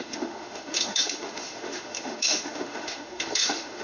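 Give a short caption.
Beko WMB81445L front-loading washing machine drum turning during the wash stage of a cotton 40°C cycle, with the wet load tumbling and sloshing.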